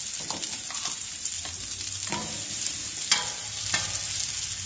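Onion slices and jalapeño halves sizzling steadily in oil on a hot griddle over charcoal. A few sharp clicks of metal tongs on the griddle come partway through.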